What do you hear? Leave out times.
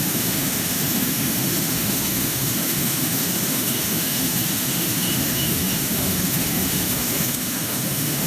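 Heavy rain and rushing floodwater, a loud steady hiss.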